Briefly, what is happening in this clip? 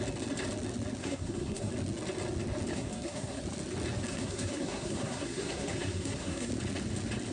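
Wire shopping cart being pushed over parking-lot pavement: a steady rumble and rattle of its wheels and basket.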